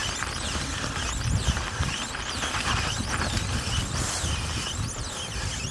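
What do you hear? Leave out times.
Bicycle tyres rolling over a snow-covered dirt forest road, a steady crunching over a low wind rumble on the microphone.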